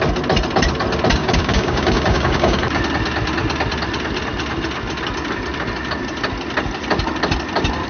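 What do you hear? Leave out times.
Single-cylinder diesel engine of a 1989 Eicher Good Earth 25 hp tractor running with a rapid, even knocking beat.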